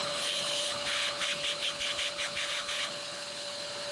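Numatic Quick cordless vacuum cleaner's motor running on its low suction setting: a steady high whine over a rushing of air, with a rapid flutter in the hiss for a couple of seconds in the middle.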